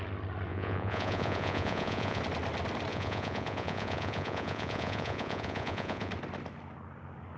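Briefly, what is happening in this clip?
Wartime air-raid sound: aircraft engines drone and their pitch falls as a plane passes.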